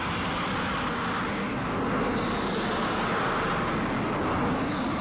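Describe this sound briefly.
Norfolk & Western No. 475, a 4-8-0 steam locomotive, approaching.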